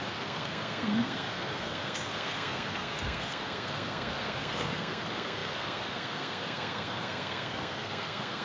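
Steady hiss of background noise with a few faint rustles and snaps of evergreen branches being handled, mostly in the first half.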